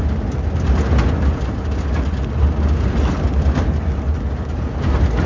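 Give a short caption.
A car driving along, its engine and tyres making a steady low rumble, with occasional faint light ticks or rattles.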